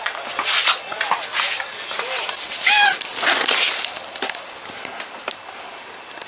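Knife slicing a block of cheese on a plastic bag: scattered small clicks and crinkly plastic rustling, busiest from about two and a half to four seconds in. A short high cat mew comes about two and a half seconds in.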